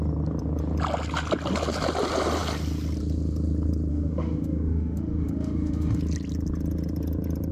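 A steady low motor hum, with a splash of water lasting about two seconds starting half a second in, and scattered small clicks.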